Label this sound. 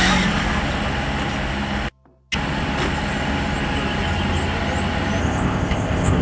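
ambient noise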